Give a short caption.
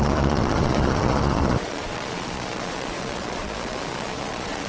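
V-22 Osprey tiltrotor running on the ground with its proprotors turning: a steady, heavy rotor noise.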